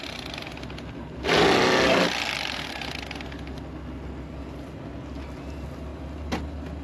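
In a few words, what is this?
electric motor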